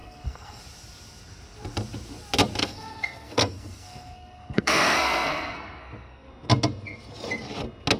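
A person's footsteps cross the platform tiles, with a few short squeaks. About four and a half seconds in comes a sudden loud hiss of air that fades over about a second, from the Seibu 2000 series train standing at the station.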